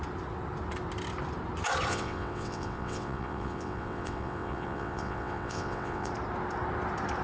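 Trials bike hopping on a boulder: one sharp knock about two seconds in as a wheel comes down on the rock, with faint light clicks and rattles from the bike, over steady traffic noise that grows near the end.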